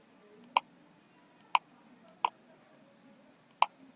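Computer mouse clicking five times at uneven intervals, each a single sharp click.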